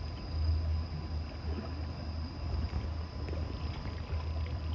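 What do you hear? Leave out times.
Low, steady engine hum with a slight pulse, overlaid by a faint, thin, high whine.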